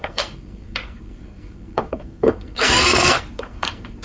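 Cordless drill-driver running briefly, a whirring run of under a second about three seconds in, as it backs out one of the screws holding a vacuum cleaner's sole plate. A few light clicks come before and after it.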